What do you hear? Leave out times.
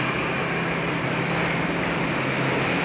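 New York City Subway (1) train standing at the platform with a steady hum.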